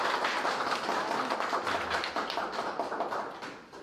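Audience applauding, a dense run of clapping that fades away near the end.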